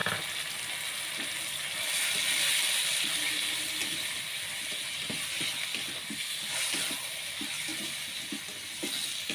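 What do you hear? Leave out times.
Sliced bitter melon stir-frying in hot oil in a pan.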